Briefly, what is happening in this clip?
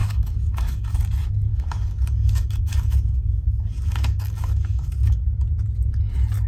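Small craft scissors snipping around a paper cutout in many short, irregular snips, with paper handling in between, over a steady low hum.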